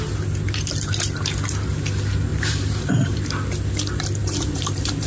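Baby macaque sucking on its own fingers: a run of small wet smacking clicks. About three seconds in comes one short, louder low sound that falls in pitch.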